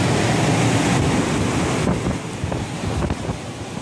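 Hurricane-force wind rushing across the microphone in a dense, steady roar that eases about two seconds in to lower, gusty buffeting.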